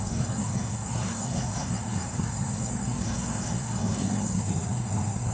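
Insects trilling: a continuous high-pitched steady tone over a low background hum, with one sharp click just after the start.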